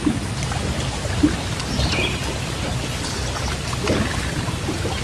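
Water lapping and splashing against the hull of a small boat on choppy water, with short irregular splashes over a steady low rumble.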